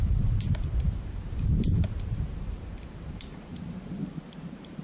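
Small metallic clicks from a Ruger Bearcat single-action .22 revolver being handled, its cylinder turned by hand with the loading gate open to clear the chambers. About eight sharp clicks come at irregular intervals.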